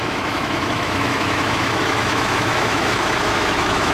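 Dennis Sabre fire engine's diesel engine running as the truck rolls slowly forward, growing steadily louder as it comes closer.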